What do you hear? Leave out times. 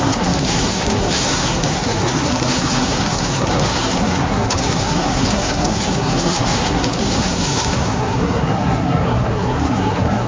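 A vehicle driving on a road in a storm, heard from inside the cabin.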